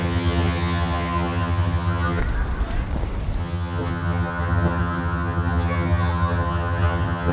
a walk in the inner circle from right to left